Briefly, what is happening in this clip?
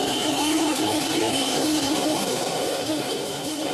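Homemade gas forge running: a steady rush of burner flame and forced air.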